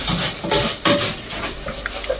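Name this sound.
spoon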